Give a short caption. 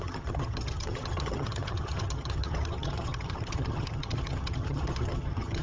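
Mobility scooter driving along a rough road surface: a steady low rumble from its motor and tyres, with many small crackles and clicks from grit and debris under the wheels.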